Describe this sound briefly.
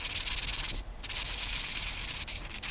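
A coloring tool shading on paper.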